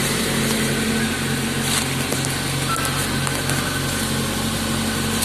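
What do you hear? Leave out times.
Steady low hum inside a Maruti Suzuki Baleno's cabin, with a pulsing low drone.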